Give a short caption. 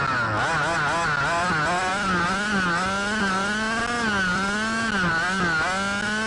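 A 5th-scale gas RC buggy's full-mod OBR 30.5cc two-stroke engine running hard.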